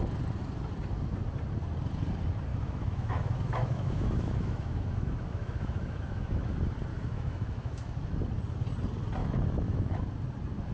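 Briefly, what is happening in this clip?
Riding a motorcycle through city traffic.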